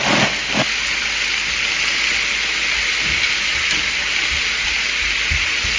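Peas, chicken and sweet potato sizzling in a hot frying pan with a steady hiss, stirred with a spatula that gives a few soft knocks against the pan.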